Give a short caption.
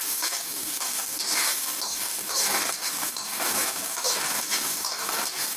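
Chopped onion, garlic and ginger sizzling in hot peanut oil in a wok while being stir-fried with a metal spatula, which scrapes and clicks against the pan over a steady frying hiss.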